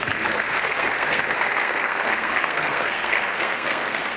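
Audience applauding: many hands clapping in a steady, even stream.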